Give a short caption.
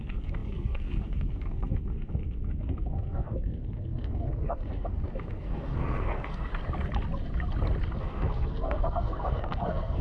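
Seawater sloshing and gurgling close around the microphone, muffled, over a steady low rumble of water movement.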